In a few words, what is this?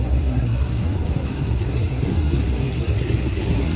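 train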